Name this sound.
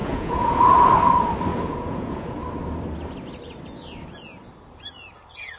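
bird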